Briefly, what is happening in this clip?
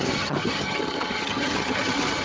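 Automatic LAB500 labelling machine with feeder and conveyor belt running.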